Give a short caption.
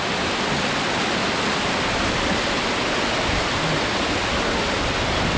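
Whitewater of a small river cascade pouring over boulders close to the microphone: a steady, even rush.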